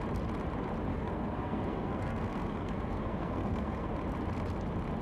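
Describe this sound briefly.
Steady road noise inside a Subaru XV cruising on an expressway: tyre roar and engine hum.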